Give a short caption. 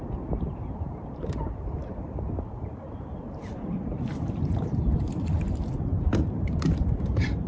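Uneven low rumble of wind on the microphone and water around a boat hull on open water, with scattered small clicks and knocks.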